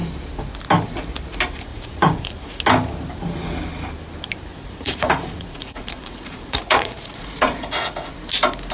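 Wago 222 lever connectors being wired by hand: a scattering of short plastic clicks and taps as the orange levers are snapped shut on the wires, with the sharpest click about halfway through and another near the end.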